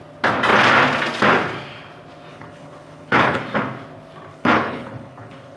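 Clatter and bangs of a Generac portable generator in its steel tube frame being hoisted onto a workbench: a rattling clatter lasting about a second from about half a second in, then two sharp bangs about a second apart as it is set down.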